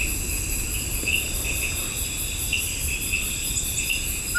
內文村, Mudan Township, Pingtung County - Night mountains
Night mountains, Traffic sound, birds sound, Insect cry, Frog croak
Mudan Township, 199縣道